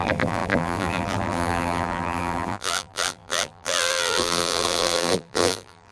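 Cordless drill driving screws through half-inch cement board into the wall framing, in short runs in the second half. Before that, a steady low hum with a few light clicks.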